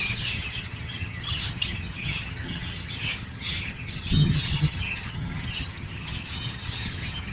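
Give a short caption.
Many small cage birds chirping and twittering in an aviary, with short high calls repeating now and then.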